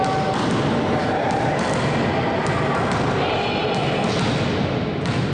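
Voices echoing in a gym hall, with repeated thuds of a volleyball bouncing on the court floor.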